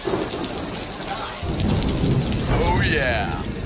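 Heavy rain pouring in a thunderstorm, with a low rumble of thunder that starts suddenly about one and a half seconds in and is the loudest sound.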